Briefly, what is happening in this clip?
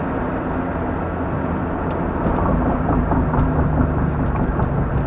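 Car engine and road noise heard from inside the cabin while driving.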